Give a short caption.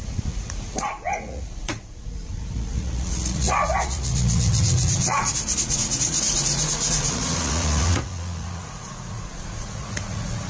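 A dog barking a few times.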